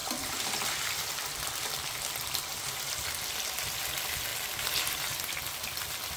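Chicken breast fillets sizzling steadily on a hot oiled grill pan as their juices cook off, with light clicks of metal tongs as pieces are turned.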